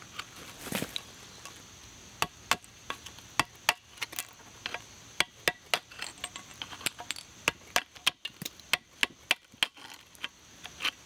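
A steel chisel chipping and scraping at the edge of a concrete slab: irregular sharp taps, several a second, some much louder than others.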